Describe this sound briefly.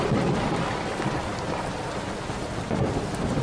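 Typhoon storm: steady heavy rain and wind noise.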